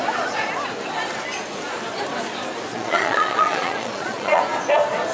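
Crowd chatter in a dog-show hall with dogs barking and yipping, the loudest barks coming about three and four and a half seconds in.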